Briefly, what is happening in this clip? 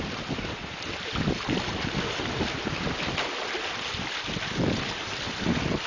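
Steady rush of sea water along a sailing catamaran's hulls, with irregular gusts of wind buffeting the microphone.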